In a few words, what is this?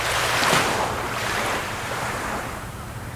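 ocean waves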